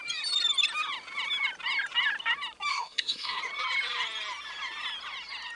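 A flock of seabirds calling, many short chirping and squawking calls overlapping in a constant chatter.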